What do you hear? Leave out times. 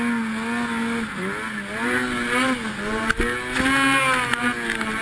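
Two-stroke Ski-Doo snowmobile engine revving up and down again and again.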